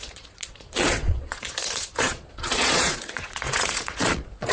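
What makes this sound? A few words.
slime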